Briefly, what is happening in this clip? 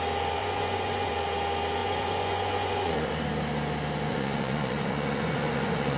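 Hoover Caddy Vac U5117 upright vacuum's 12-amp motor and 20-blade fan running steadily with a motor whine.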